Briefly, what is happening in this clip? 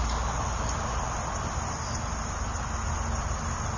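Outdoor ambience: a steady low rumble under a thin, high-pitched insect buzz with faint regular ticks.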